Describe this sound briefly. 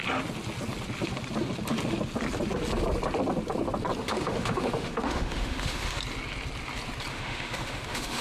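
Mountain bike being ridden along a rough trail: wind rumbling on the microphone.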